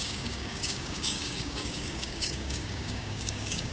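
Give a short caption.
Footsteps crunching and scraping through dry fallen leaves in an irregular crackle, over a low hum of distant traffic.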